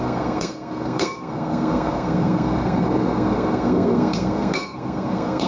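A small sledgehammer striking a steel bolt used as a punch against the hub of a new brake rotor, giving sharp metallic clinks with a brief ring. Two blows come early, then after a pause of about three seconds four more follow in quicker succession near the end.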